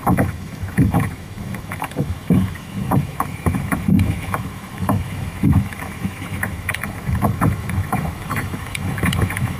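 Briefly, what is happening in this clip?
Choppy water slapping against a plastic Hobie Outback kayak's hull, with irregular knocks and thumps from movement in the boat.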